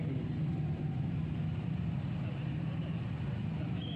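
Motorcycle engines idling, a steady low drone, under the chatter of a street crowd.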